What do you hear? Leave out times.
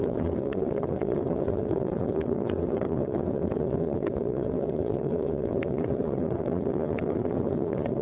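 Wind buffeting an action camera's microphone together with road-bike tyres rolling on asphalt at riding speed: a steady muffled rush, with scattered sharp clicks.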